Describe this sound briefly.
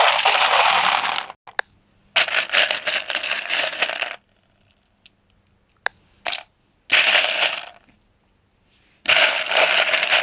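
Plastic toy gems poured into a plastic tub, clattering in four long rattling bursts with single clicks between them.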